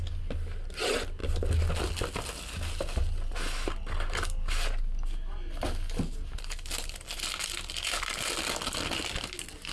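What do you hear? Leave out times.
Plastic wrapping crinkling and tearing as a sealed trading-card box and pack are opened by hand, with short rustles and taps of cardboard.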